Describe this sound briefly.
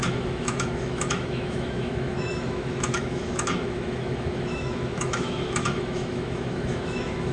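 Irregular sharp clicks, about a dozen, as a finger taps the touchscreen of a skill game machine, over a steady low hum.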